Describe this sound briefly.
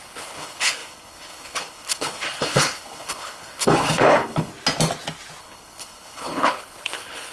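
Hand-handling of a plastic outboard recoil starter housing and small metal parts on a workbench: scattered clicks, knocks and taps of plastic and metal.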